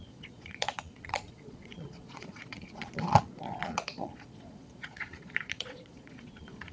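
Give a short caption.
Two kittens chewing and crunching dry cat food from a shared plate: faint, irregular crunches and clicks.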